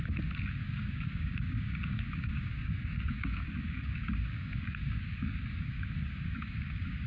contact with stone, Vyzuonos, Lithuania
ancient heathen cult place with stones. contact microphone on stone just under the moss
Utenos apskritis, Lietuva